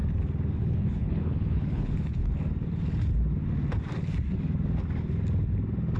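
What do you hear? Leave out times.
Small fishing boat's engine running steadily, with a low drone and a few short knocks or scrapes later on.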